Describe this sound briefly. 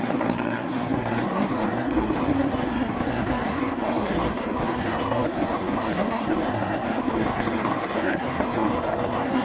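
Mil Mi-8T helicopter in low flight: its main rotor beating over the steady run of its twin Klimov TV2-117 turboshaft engines, with a steady high tone.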